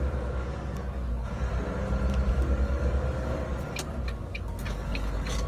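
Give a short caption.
Semi truck's diesel engine heard from inside the cab as it accelerates onto a highway.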